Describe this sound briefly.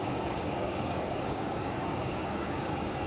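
Steady, loud rushing roar of a stir-fry kitchen's gas wok burner, with indistinct voices beneath.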